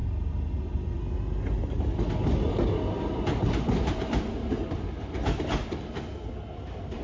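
Class 466 Networker electric multiple unit running past, its wheels clattering over rail joints in a quick run of sharp clicks and knocks over a steady low rumble. The clatter is loudest about four seconds in and fades toward the end.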